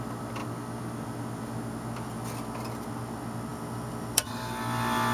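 Bryant heat pump outdoor unit starting up: a steady low hum, then a sharp click about four seconds in as the contactor pulls in, and the compressor starts and runs with a louder, steady hum and whine. The compressor is starting again after its tripped internal thermal overload was cooled back to continuity, drawing about 22 amps.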